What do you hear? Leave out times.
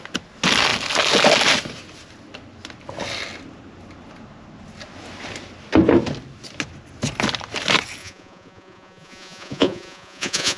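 Ingredients being handled on a kitchen counter: glass jars and plastic spice bottles picked up and set down in a string of separate clicks and knocks, with short stretches of plastic-bag crinkling while rummaging through a wicker basket.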